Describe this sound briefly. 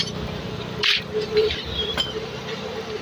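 A vehicle driving past on the road.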